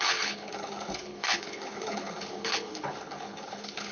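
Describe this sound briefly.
Sharp metallic clinks and faint ticking as the wheel bolts of a BMW E39 are turned out by a gloved hand.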